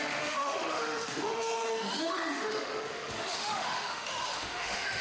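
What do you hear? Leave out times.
Basketball game in a gym: a ball bouncing on the hardwood floor amid indistinct shouting from players and spectators, all echoing in the large hall.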